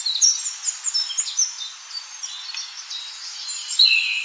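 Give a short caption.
Small birds singing.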